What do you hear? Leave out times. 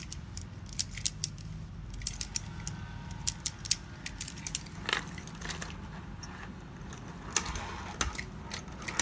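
1950s Japanese tin wind-up fighting-chickens toy, its clockwork mechanism running and the tin roosters clattering.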